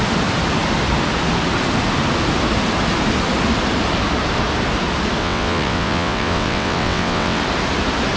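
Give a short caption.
Waterfall pouring down: a steady, loud, unbroken rush of falling water.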